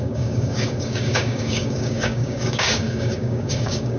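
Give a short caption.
Saltine crackers being pulled from their plastic sleeve and set down one by one on a foil-lined baking pan: light taps, crinkling and rustling.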